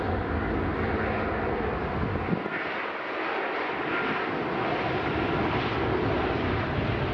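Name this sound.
jet engine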